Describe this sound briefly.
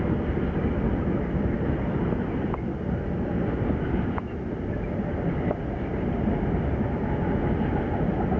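Electric freight train, headed by two electric locomotives, rolling past with a long string of wagons.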